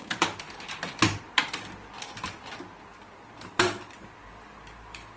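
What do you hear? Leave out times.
Plastic snap clips on the side cover of a Samsung SCX-4623 laser printer clicking and popping as the panel is pried off, a run of sharp clicks and knocks.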